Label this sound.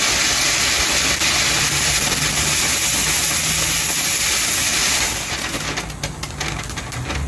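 firework fountain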